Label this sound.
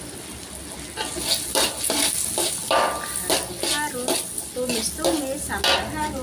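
frying food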